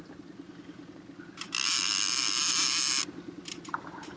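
A fishing reel's drag buzzes loudly for about a second and a half, starting about one and a half seconds in, as a hooked landlocked salmon pulls line off against the drag. Underneath, a small outboard motor runs steadily at trolling speed.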